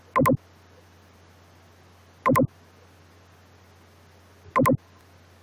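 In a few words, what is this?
mouse click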